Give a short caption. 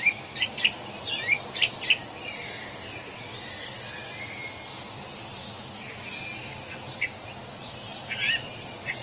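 Wild birds calling.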